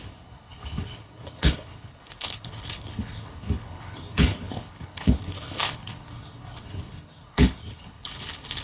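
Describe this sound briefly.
A knife cutting into and prying at the fibrous husk of a whole coconut.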